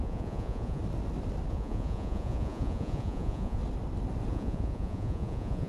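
Steady wind rush buffeting the microphone on a Honda CB500F motorcycle at road speed, with the bike's running noise underneath.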